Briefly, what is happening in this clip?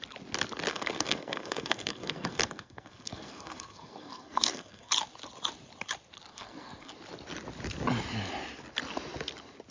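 Popcorn being chewed close to the microphone: irregular, crisp crunches, mouthful after mouthful, with short quieter pauses between them.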